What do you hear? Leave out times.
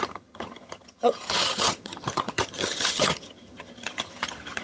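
Toy packaging being handled, crinkling and rustling in irregular bursts.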